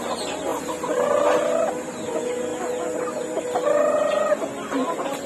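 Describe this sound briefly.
A flock of chickens clucking.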